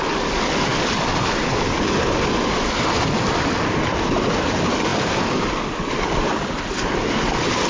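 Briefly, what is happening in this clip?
Gulf of Mexico surf.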